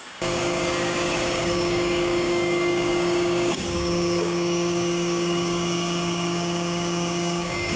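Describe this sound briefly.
Hydraulic press's pump and motor running with a steady, loud whine of several held tones while forming a copper bowl.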